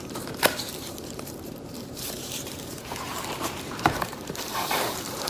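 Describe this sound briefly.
Crinkling and rustling of Mylar foil balloon being cut with scissors into strips and worked into a loom, with scattered sharp clicks.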